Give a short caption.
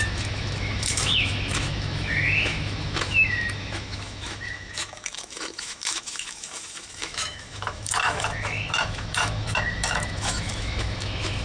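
Metal spoon clicking and scraping against a ceramic bowl while eating, with many short chirps in the background and a steady low hum.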